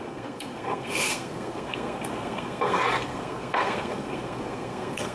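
A spoon scraping and clinking against a food tray while scooping rice and sausage, in a few short scrapes with a sharp click near the end.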